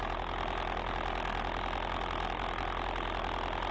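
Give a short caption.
ATV engine running steadily close by.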